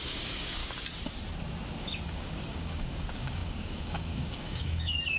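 Wet squelching and rustling of ripe palmyra palm fruit pulp and fibres being kneaded by hand with water in a steel bowl. A bird chirps briefly around two seconds in, then a few short falling chirps follow around five seconds in.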